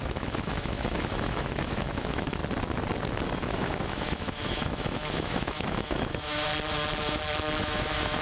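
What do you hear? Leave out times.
Small multirotor drone's motors and propellers running in flight.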